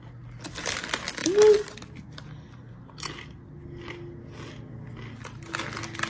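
Salt-and-onion potato chips being bitten and chewed with crisp crunching, and the chip bag crinkling about half a second in.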